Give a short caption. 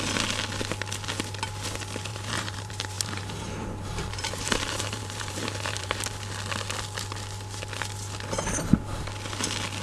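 Oiled hands squeezing and crumbling loose, powdery gym chalk in a bowl: soft, irregular crunching and rustling, with a few sharper crunches.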